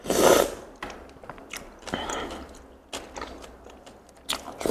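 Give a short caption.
Close-up eating sounds: fingers picking through crispy fried chicken and crunchy anchovy sambal, giving many small crackles and clicks.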